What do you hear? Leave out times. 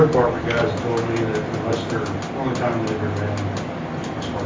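Indistinct conversational speech in a small room over a steady low hum.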